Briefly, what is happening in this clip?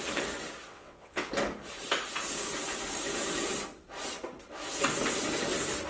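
A pull-up banner stand being set up: the printed banner slides and rubs as it is drawn up out of its aluminium base. Three long stretches of rubbing.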